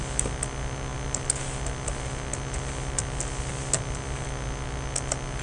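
Computer keyboard keystrokes as a password is typed: a dozen or so light, irregularly spaced clicks over a steady low hum.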